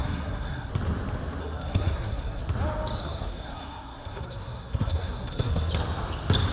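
Basketball being dribbled on a wooden gym floor during a game, with repeated thuds and sneakers squeaking on the court several times.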